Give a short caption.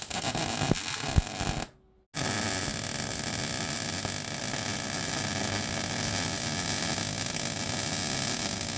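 Wire-feed welder arc crackling and hissing as it lays weld on steel angle iron: two short bursts.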